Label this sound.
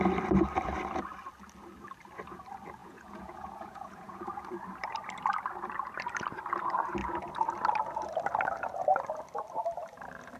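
speargun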